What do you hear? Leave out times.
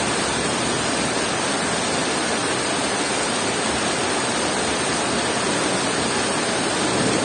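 Heavy rain falling on forest foliage: a dense, steady hiss that swells slightly a few times.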